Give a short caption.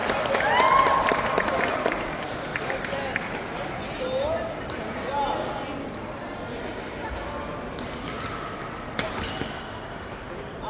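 Badminton play in a large echoing hall: sharp racket hits on the shuttlecock from several courts and shoes squeaking on the court floor, over the voices of players and spectators.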